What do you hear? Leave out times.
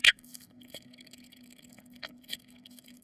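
Close-miked eating of a burger.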